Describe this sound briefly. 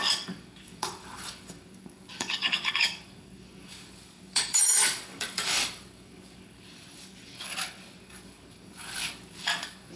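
A knife cutting through a baked flaky pie crust in a glass pie dish, in a string of short crunching scrapes and clinks.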